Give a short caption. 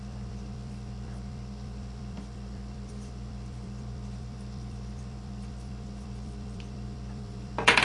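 Small plastic and metal RC-truck parts, an axle carrier and its ball bearings, handled by hand: faint clicks and ticks over a steady low hum.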